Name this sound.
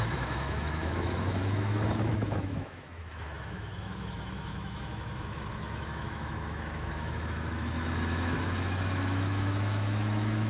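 diesel engine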